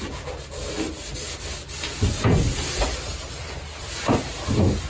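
A cloth rubbing over the painted sheet-metal floor of a cargo van as it is wiped clean, broken by a few dull knocks on the floor, the loudest about halfway through.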